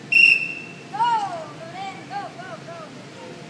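A single short, shrill whistle blast signalling the start of the game. It is followed by children's high-pitched excited shouts as they run off.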